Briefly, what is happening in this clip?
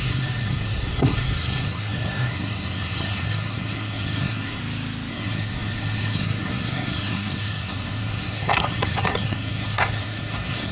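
Sharp metallic clicks and taps, singly and in small clusters, from skateboard bearings and wheels being fitted by hand onto the truck axles. A car passes early on, and a steady low hum sits underneath.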